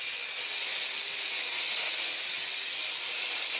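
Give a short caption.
Angle grinder with an abrasive disc grinding square steel tube.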